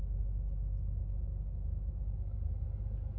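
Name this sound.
truck cab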